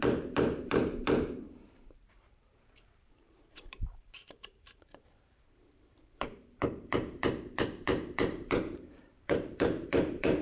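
A hammer strikes a chisel held against the steel wear sleeve (speedy sleeve) on a Bobcat skid steer's axle shaft, metal on metal, to break the cut sleeve loose. It comes in three runs of steady blows at about three a second, with a long pause after the first run.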